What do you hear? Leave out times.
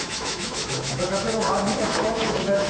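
Small wooden pieces being rubbed down by hand with sandpaper, a continuous run of short, rapid rubbing strokes.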